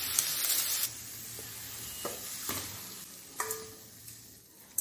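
Okra frying in oil in a stainless-steel kadhai, sizzling while a metal spoon stirs it. About a second in the sizzle falls away, and a few clinks and scrapes of the spoon on the steel pan follow as the okra is scraped out onto a plate, one clink ringing briefly.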